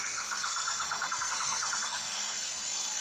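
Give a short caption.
Tropical rainforest ambience of bird calls over a steady high-pitched drone.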